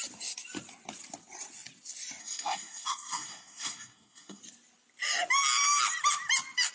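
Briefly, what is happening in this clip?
A person shrieking with high-pitched laughter.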